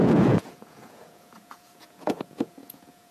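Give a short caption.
Handling noise on the recording device.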